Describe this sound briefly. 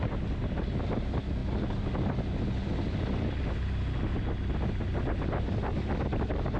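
Wind buffeting the microphone over the steady low rumble of a car driving.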